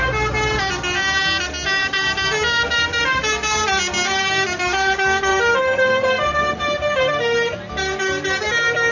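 A loud tune in quick stepped notes with a brassy, horn-like tone, stopping suddenly soon after.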